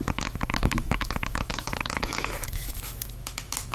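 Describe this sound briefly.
Long fingernails tapping and scratching on a small makeup compact held close to the microphone.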